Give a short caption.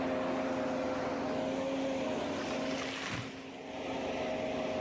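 Ponsse Ergo forestry harvester running under load.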